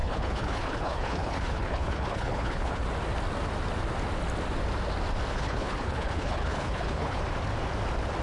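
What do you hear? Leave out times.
Steady rush of a fast, choppy river current.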